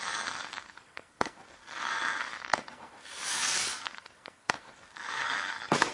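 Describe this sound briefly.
Fireworks going off.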